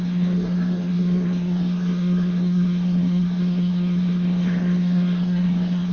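A steady low hum, one unchanging tone over faint background noise.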